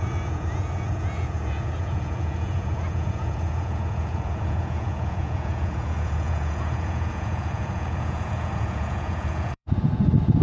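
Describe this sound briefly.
Combine harvester running steadily as it cuts and threshes rice paddy, a continuous low engine drone with machinery noise over it.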